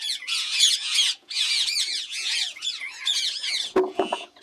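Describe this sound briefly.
A flock of Indian ringneck parakeets squawking and calling continuously, many high-pitched calls overlapping into a steady din.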